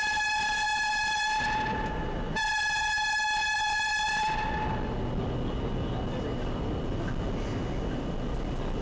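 R32 subway car's horn sounding two long, steady blasts, an awful-sounding harsh tone, as the train nears the construction workers in the tunnel ahead; after the second blast ends about halfway through, only the train's rumbling running noise in the tunnel remains.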